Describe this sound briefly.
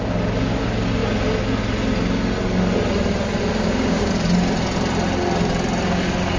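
Steady, unbroken vehicle engine hum with a low drone.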